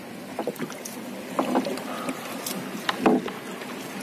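Water splashing and the net rustling against the side of a small fishing boat as a gill net is hauled in by hand, with two sharp knocks on the hull near the end.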